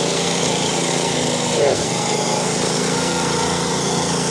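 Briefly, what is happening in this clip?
Honda GCV160 single-cylinder engine on a pressure washer running steadily at just over 3,300 rpm on a newly fitted carburetor, which the owner finds a little too fast.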